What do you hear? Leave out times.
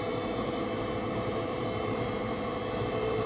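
Washing machine running its spin cycle: a steady motor whine whose pitch drifts slowly up and down over the noise of the spinning tub.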